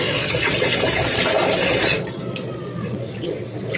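Kitchen tap running into a pot of washed rice in a stainless-steel sink for about two seconds, then shut off suddenly: cooking water being topped up over the rice. A few faint taps and drips follow.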